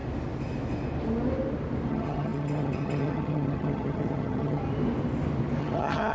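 Passenger train pulling out of the station, a steady low rumble of the moving carriages and engine heard from the open carriage doorway.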